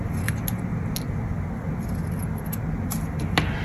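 Scissors snipping paper, trimming it from around the edge of a small glass cabochon: a few faint, separate snips over a low, steady room hum.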